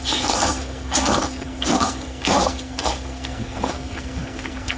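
Slurping hot ramen noodles from a small steel bowl: a run of about five short, noisy slurps in the first three seconds, then a few fainter ones. A steady low hum runs underneath.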